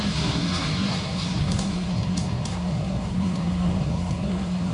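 A steady low hum under a constant hiss, with a few faint clicks; it starts suddenly right at the beginning.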